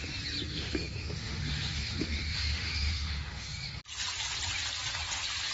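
Irrigation water trickling along a furrow between garlic rows, with a few faint bird chirps. About four seconds in the sound drops out for a moment, then a steady hiss goes on.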